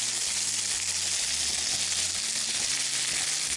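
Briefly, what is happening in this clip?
Sliced onion sizzling as it fries in hot oil in a frying pan, being stirred with a silicone spatula.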